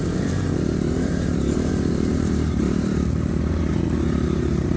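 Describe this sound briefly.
Honda CRF250 dirt bike's single-cylinder four-stroke engine running under way, its revs rising and falling with the throttle.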